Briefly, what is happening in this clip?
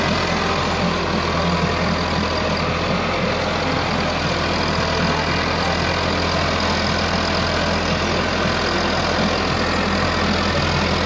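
Massey Ferguson 385 tractor's diesel engine running steadily under load while pulling a trolley heaped with sand.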